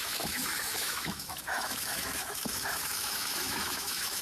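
Water spraying and splashing onto a horse's coat as she is washed: a steady hiss of water with irregular splatters.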